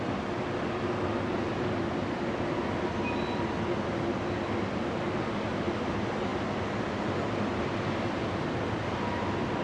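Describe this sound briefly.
Long CN freight train rolling past, a steady roar of wheels on rail.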